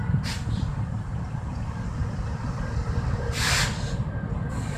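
Union Pacific diesel locomotive running slowly with a steady low rumble as it approaches. A short burst of hissing air comes about three and a half seconds in and is the loudest sound, with a briefer hiss near the start.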